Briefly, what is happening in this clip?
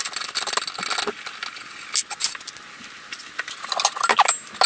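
Small metal parts and hand tools clicking and clinking on a wooden benchtop as an overarm saw blade guard is taken apart: loose washers, nuts and bolts, a ratchet set down.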